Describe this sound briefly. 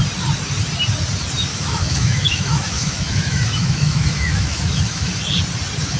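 Outdoor ambience: a steady low rumble with a faint hiss, and short faint chirps scattered throughout.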